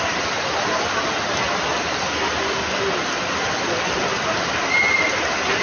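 Heavy rain falling steadily on flooded ground, an even hiss. Near the end, two short, high whistle-like notes come about a second apart.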